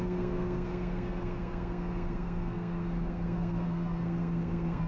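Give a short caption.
Alfa Romeo 4C race car's turbocharged four-cylinder engine at racing speed, heard from inside the cockpit.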